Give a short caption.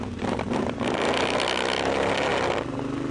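ATV engine running on a trail ride at a steady pace.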